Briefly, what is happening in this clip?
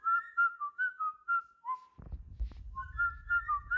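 Male cockatiel whistling a long run of short, clear notes, many sliding up or down in pitch: its courtship whistling.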